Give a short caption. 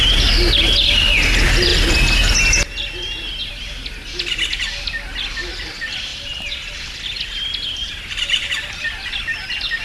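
Many birds calling and chirping at once, short chirps and whistles overlapping over a steady background of noise.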